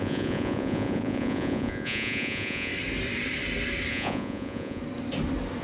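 Train running with a steady low rumble, heard from on board. A hiss starts abruptly about two seconds in and stops just as abruptly about two seconds later.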